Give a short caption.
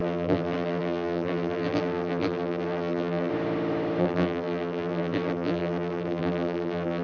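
Steady machine hum with several even tones, with occasional sharp clicks and knocks from work on metal fittings.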